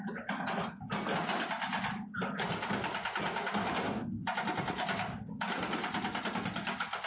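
Hydraulic rock breaker on a Hitachi excavator hammering into rock with rapid, even blows, pausing briefly a few times, over the excavator's steady diesel engine hum.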